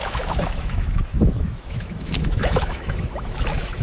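Wind buffeting the microphone over water lapping and splashing around a fishing kayak, with scattered small splashes and knocks as a landing net goes into the water.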